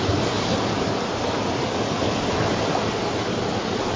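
Steady wash of sea surf against a rocky shoreline, an even noisy rush with no distinct events.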